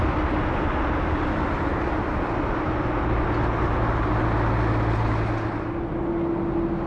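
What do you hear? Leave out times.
Boeing 787-8 airliner's jet engines running at low taxi power as it rolls slowly past.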